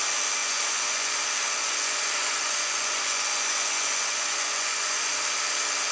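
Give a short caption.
Film projector running: a steady mechanical whir with a hiss, unchanging throughout.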